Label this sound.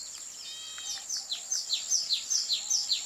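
bird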